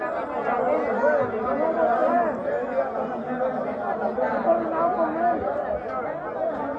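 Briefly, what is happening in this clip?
Crowd chatter: many people talking at once in a large chamber, a steady hubbub of overlapping voices with no single voice standing out.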